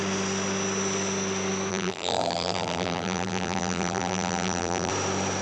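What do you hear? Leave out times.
Steady machine drone from the crane working a trench-digging grab on cables.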